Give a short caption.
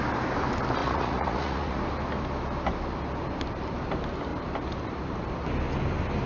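Steady city street noise: a low traffic rumble with a few faint ticks.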